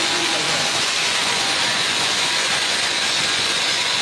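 Steady hiss with a faint high whine from a marble grinding and polishing machine at work.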